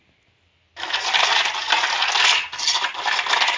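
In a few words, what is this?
rc car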